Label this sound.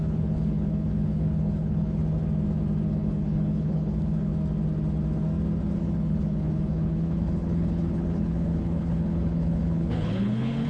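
car engine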